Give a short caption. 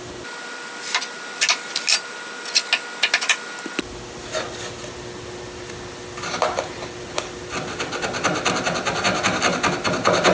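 Light, sharp metal clicks and taps as a saw plate with its metal back is set into the kerf of a wooden saw handle.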